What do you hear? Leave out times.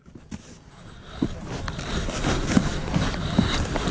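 Snowboard scraping and sliding over packed, tracked-up snow, with many knocks and rattles.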